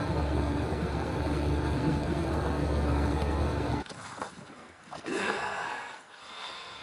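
Small fishing boat running across the lake: a steady motor drone with water rushing past the hull, cutting off about four seconds in. Quieter water splashing and knocks from the bow follow, with a louder splash around a second later.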